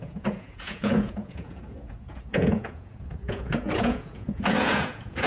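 Hand work behind a plastic wheel-arch liner as a coarse 10 mm bolt is fed up through the bumper into the fender: scattered soft knocks, rubs and rustles, with louder scraping bursts about four and a half seconds in and again near the end.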